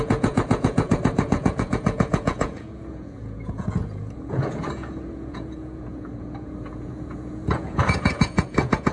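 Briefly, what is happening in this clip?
Excavator-mounted hydraulic breaker (Striker) hammering concrete in rapid, even blows over the excavator's running diesel engine.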